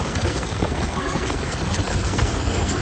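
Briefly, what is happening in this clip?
Turbocharged diesel longtail boat engine running hard at speed, a steady loud roar mixed with wind and water rush.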